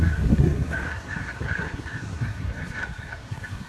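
Wind buffeting the microphone and the rolling of a pedaled three-wheeled bike, a low rumble that is loudest in the first second and then eases, with a faint high-pitched chirp repeating every few tenths of a second.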